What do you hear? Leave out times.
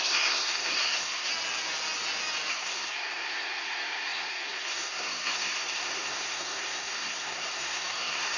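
High-speed rotary tool with an abrasive cut-off wheel grinding through the aluminium cooling fins of a Briggs & Stratton lawn mower cylinder head: a high, steady motor whine under a continuous hissing grind.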